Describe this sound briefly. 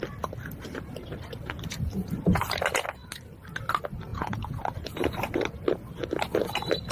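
Close-up chewing of broken fired-clay pot shards: many short, sharp crunches and crackles as the brittle pieces break between the teeth.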